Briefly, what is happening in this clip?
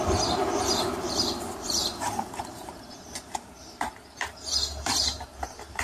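The plastic retail case of a Hoya circular polarizer filter being handled and opened. A soft rubbing and rustling comes first.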